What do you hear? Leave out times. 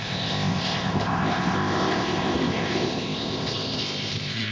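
Rally cars driven hard on a gravel stage: engines revving up and dropping back again and again with gear changes, over a haze of tyre and gravel noise.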